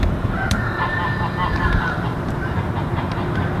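A goose honking faintly in the background, with a single sharp click about a second in.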